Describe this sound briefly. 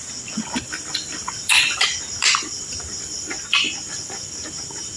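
Close-miked eating sounds from a man eating rice and meat curry by hand.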